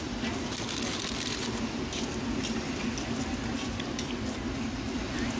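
Steady low outdoor background rumble, with scattered light clicks over it.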